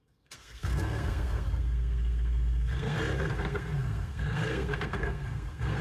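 A car engine starts about half a second in and runs loud, revved up and back down a few times, then cuts off suddenly near the end.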